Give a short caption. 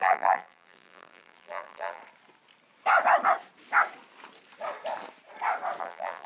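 Small dog barking repeatedly in short runs.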